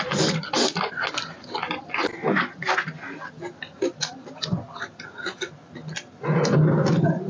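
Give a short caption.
Close-miked eating sounds: chewing and lip-smacking as chicken is eaten by hand, a steady run of short wet clicks and smacks.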